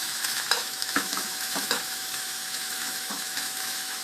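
Sliced onions sizzling in hot oil in a non-stick frying pan for a tarka, stirred with a wooden spoon: a steady frying hiss with a few knocks and scrapes of the spoon against the pan, mostly in the first two seconds.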